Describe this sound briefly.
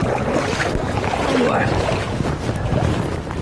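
People wading through shallow lake water, the water splashing and sloshing around their legs.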